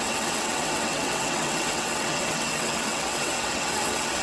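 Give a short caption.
Small steam tank locomotive blowing off steam.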